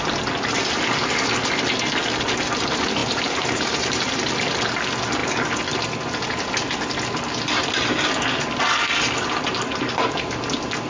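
Chicken thighs in tomato sauce sizzling steadily in an enameled cast-iron braiser while metal tongs turn the pieces over, with a few louder wet stirring sounds near the end.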